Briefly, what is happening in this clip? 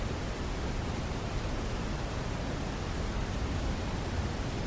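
Steady white noise: an even, unchanging hiss across the whole range, used as a sleep sound.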